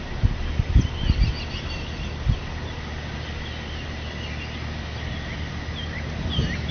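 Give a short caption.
Songbirds chirping and calling over a low outdoor rumble.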